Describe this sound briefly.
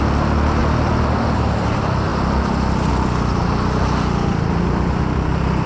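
A go-kart's small engine runs loud and continuously close to the microphone. Its pitch rises and falls as the kart speeds up and slows through the corners.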